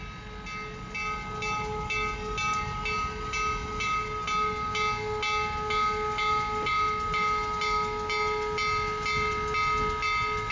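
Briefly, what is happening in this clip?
Steam locomotive FEC 148 working a passenger train, its exhaust beating in a steady pulsing rhythm while its restored Nathan six-chime steam whistle sounds one long held chord.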